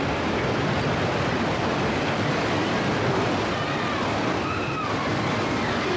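Loud, steady rush of water.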